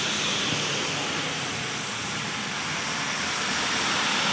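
Diesel light trucks passing close on a rain-soaked road: engine rumble with the hiss of tyres through surface water, steady throughout, over the rain.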